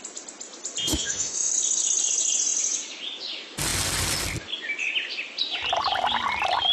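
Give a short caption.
Birds chirping and twittering.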